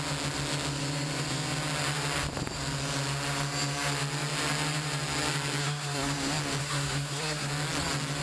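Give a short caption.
Multirotor drone's electric motors and propellers running steadily in flight: a loud, even hum heard from the camera on board, with one brief dip late on.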